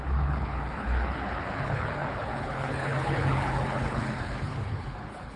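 Street traffic noise with a low rumble, swelling as a vehicle passes about three seconds in.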